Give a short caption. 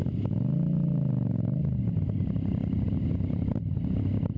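Motorcycle riding along with its engine running under a steady low rumble.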